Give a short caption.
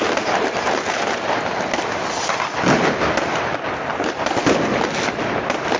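Consumer New Year's fireworks: many rockets and aerial bursts going off at once, their bangs and crackles overlapping into a continuous barrage with no break.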